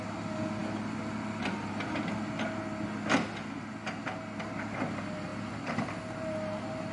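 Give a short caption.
Kobelco SK200 hydraulic excavator's diesel engine running steadily as it digs, with a higher tone that comes and goes. About five sharp knocks sound at uneven intervals.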